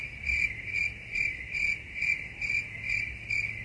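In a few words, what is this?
cricket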